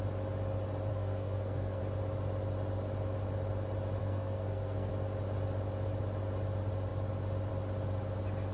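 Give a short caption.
Cirrus SR22T's turbocharged Continental six-cylinder engine and propeller, heard from inside the cockpit as a steady, even drone.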